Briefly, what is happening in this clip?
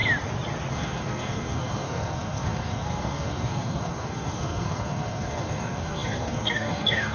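Northern cardinal singing three phrases, each a quick run of about six down-slurred whistles, over a steady high-pitched insect buzz.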